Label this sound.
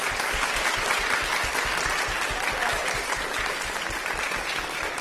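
audience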